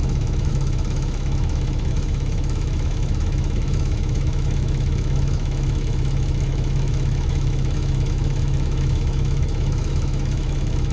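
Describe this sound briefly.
Diesel engine of a KMB Alexander Dennis Enviro500 double-decker bus, heard from inside the passenger cabin.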